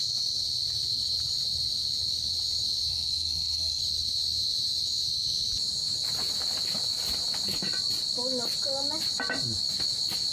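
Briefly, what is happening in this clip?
Steady chorus of insects, a continuous high-pitched trill.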